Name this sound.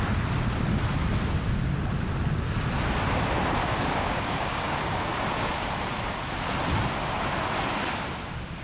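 surf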